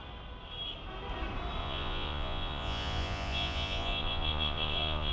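Heavy city street traffic of buses and motorcycles: a steady engine rumble with horns honking, more in the second half, and a brief hiss about two and a half seconds in.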